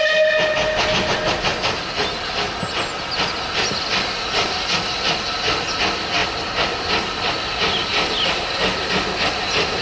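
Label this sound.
steam locomotive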